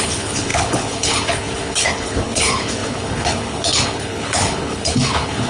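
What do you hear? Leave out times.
Sun-dried buttermilk chillies (ooru mirapakayalu) frying in hot oil, a faint sizzle under irregular light clinks and scrapes of a metal spoon stirring them in the pan.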